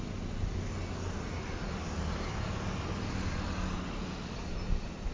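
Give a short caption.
Steady low rumble of passing vehicles.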